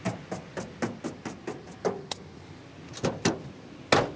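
Rapid sharp knocks, about four a second, then a few heavier clunks, the loudest just before the end: sand being knocked off and a Nissan Navara ute canopy being opened.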